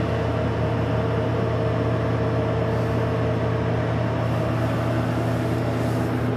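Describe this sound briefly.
Bucket truck's engine running steadily, heard through a window pane.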